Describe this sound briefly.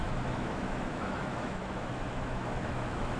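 Steady background noise with a low motor hum and a few faint clicks.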